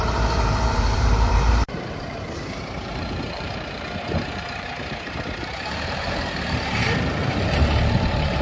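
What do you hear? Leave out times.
Heavy snow-removal trucks and plows running, a steady low engine drone.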